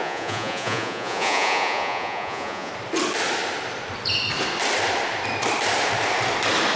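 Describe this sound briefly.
Squash rally: the ball striking rackets and thudding off the walls again and again, with sneakers squeaking in short high chirps on the wooden court floor.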